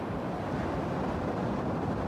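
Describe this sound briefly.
Ocean surf washing onto a beach.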